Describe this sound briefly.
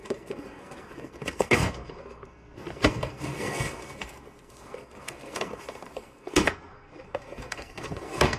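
Cardboard packaging being cut with a knife and pulled about: irregular scraping and rustling with a string of sharp knocks and clicks.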